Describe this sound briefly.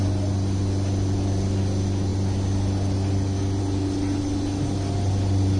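Machinery running steadily with a deep, even hum.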